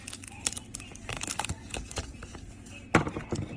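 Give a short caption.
Plastic PET tape from a Fayware roll crinkling and crackling as it is handled and peeled, in a string of sharp crackles and clicks.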